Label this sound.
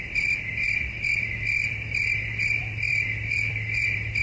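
cricket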